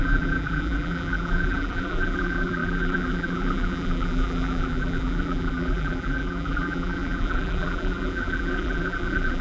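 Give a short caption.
Polaris Scrambler ATV engine running, its pitch rising and falling with the throttle.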